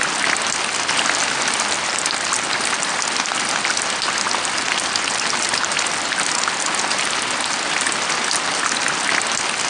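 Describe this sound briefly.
Heavy rain falling steadily, with a dense patter of sharp drop ticks close by.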